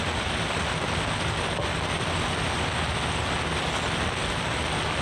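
Steady rain hiss on a fabric canopy, with a single short knock about two seconds in.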